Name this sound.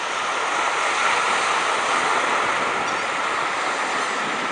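surf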